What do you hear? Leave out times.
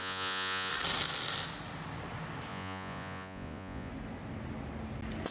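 MIG welding arc of a portable bore welder laying weld inside a worn pivot bore, building it up for re-boring.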